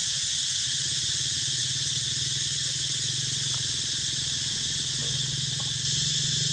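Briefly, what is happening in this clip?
Insect chorus droning steadily at a high pitch, loud and unbroken, over a low steady hum.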